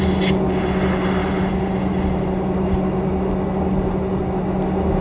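Cockpit noise inside a two-seat F-18 Hornet in flight: a steady drone with a constant low hum. A high-pitched buzz cuts off about half a second in.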